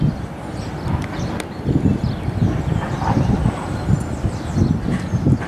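Wind buffeting the camera microphone in uneven gusts, with faint high chirps above it.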